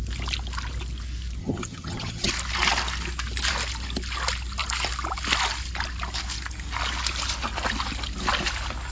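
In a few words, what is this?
water splashing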